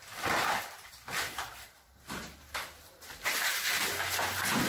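Knocks and scraping of a plaster-and-brick wall section being handled over rubble, with a few separate thumps first and then a longer scrape near the end.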